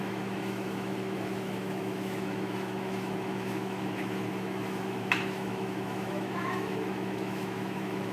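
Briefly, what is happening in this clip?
A steady mechanical hum with a few low tones held throughout. Metal tongs clink sharply against the skillet a couple of times as the linguine is tossed.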